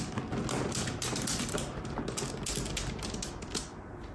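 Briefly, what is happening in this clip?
Cubes of raw aubergine tipped from a glass bowl onto a parchment-lined baking tray, landing in a rapid, irregular run of soft knocks and clicks.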